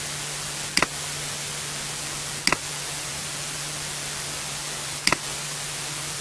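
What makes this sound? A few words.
computer mouse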